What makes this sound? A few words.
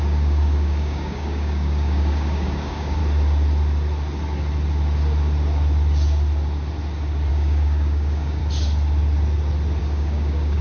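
diesel train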